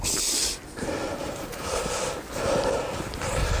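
Heavy breathing close to the microphone: a sharp, loud snort-like exhale near the start, then softer breaths about once a second.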